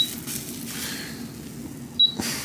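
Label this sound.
induction cooktop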